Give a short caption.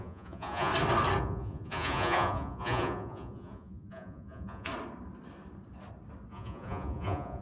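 Springy wire mesh scraping and rattling against a metal stovepipe as it is bent and pressed into place around the pipe, in irregular bursts with small clicks.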